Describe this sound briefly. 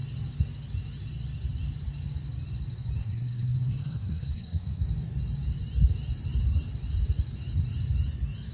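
Insects chirring in a steady high-pitched drone, with a fainter run of quick repeated chirps beneath it, over irregular low rumbling gusts of wind on the microphone.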